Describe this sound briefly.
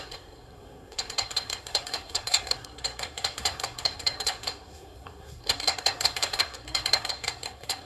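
Pet rat licking at the metal sipper tube of a cage water bottle, each lick working the ball valve in the spout.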